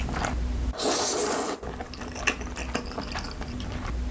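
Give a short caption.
Close-miked chewing and biting of French fries and baked cheese bread, many small moist clicks.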